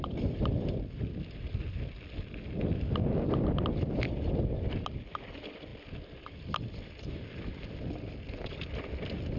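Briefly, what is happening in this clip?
Mountain bike ridden on a rough dirt trail: wind rushing over the microphone and the tyres rumbling.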